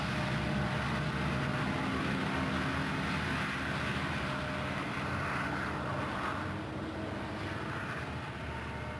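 BNSF SD70ACe diesel-electric locomotive (EMD two-stroke V16) running steadily as the rear distributed-power unit of a loaded coal train, with wheel-on-rail noise from the passing hopper cars. The sound grows a little fainter in the second half.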